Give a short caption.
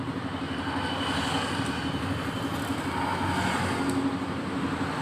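Motor vehicles passing, swelling and fading several times.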